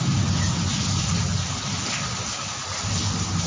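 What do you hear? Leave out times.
Steady heavy rain with rolls of low thunder.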